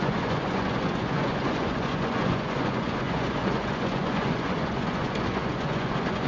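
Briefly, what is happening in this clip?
Steady rain hiss.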